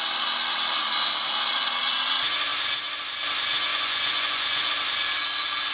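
Wet tile saw's spinning blade cutting a one-inch concrete deck tile, then grinding along the cut edge with the tile held at an angle to ease the sharp edge. A steady high whine and grind, its tone shifting slightly about two seconds in.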